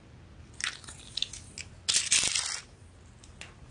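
Handling sounds as a T-shirt and a tape measure are moved about: a soft rustle with a few light clicks about a second in, then a louder, longer rustle a little after two seconds.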